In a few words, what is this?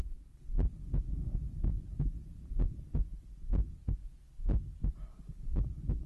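heartbeat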